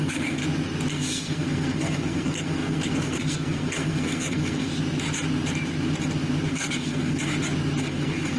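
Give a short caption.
Steel Zebra G flex nib in a fountain pen scratching over paper in short, irregular strokes as handwriting is written: very scratchy, like scraping the page with a sewing machine needle. A steady low hum runs underneath.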